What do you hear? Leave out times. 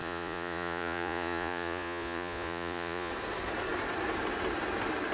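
Electric stand mixer running steadily with a motor whir and a faint whine, its beater mixing flour into a butter and egg mixture for cookie dough.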